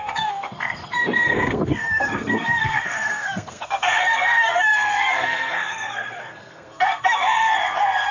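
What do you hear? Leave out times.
Gamefowl roosters crowing, one call after another and often overlapping, from several birds in the pens.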